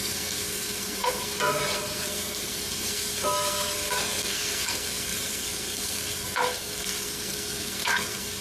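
Shrimp sizzling in butter sauce in a large cast iron skillet, a steady frying hiss. A metal utensil scrapes and clinks against the pan several times, some clinks ringing briefly, as the shrimp are stirred and turned.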